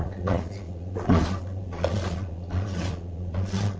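Wire whisk stirring teff batter in a stainless steel bowl, knocking and clinking against the bowl's side several times, loudest about a second in, over a steady low hum.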